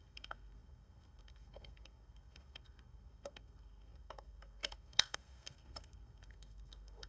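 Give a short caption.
Plastic clicks and taps from a plug adapter and power-strip plug being handled and pushed into a wall socket, irregular and light.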